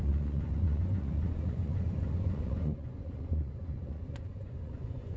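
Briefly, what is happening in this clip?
Hino 500 truck's diesel engine idling, heard from inside the cab as a steady low rumble.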